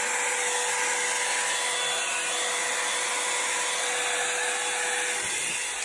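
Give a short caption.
Revlon hair dryer running on its high setting: a steady rush of air with a faint hum.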